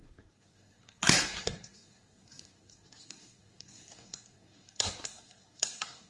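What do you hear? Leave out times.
Blu-ray cases and their plastic shrink-wrap being handled: intermittent crinkling and rustling with scattered clicks and knocks.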